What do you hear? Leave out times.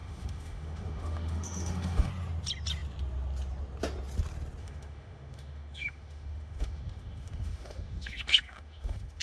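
Pet budgerigars chirping.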